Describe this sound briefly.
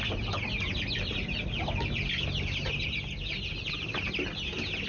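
A crowd of young chicks peeping continuously, many short falling cheeps overlapping.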